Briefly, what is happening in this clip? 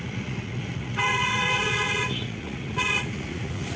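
Mahindra Bolero's horn tooting in short blasts over its engine running inside the cabin.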